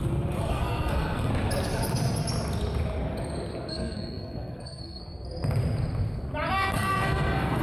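Futsal ball being kicked and bouncing on a hardwood sports-hall floor, with players' footsteps and calls echoing in the big hall; a player's shout is the loudest moment, about seven seconds in.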